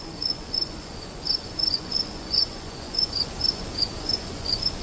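Crickets chirping: short high chirps repeating about three times a second, over a faint steady high tone.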